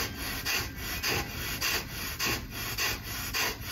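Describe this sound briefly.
Kapalbhati breathing.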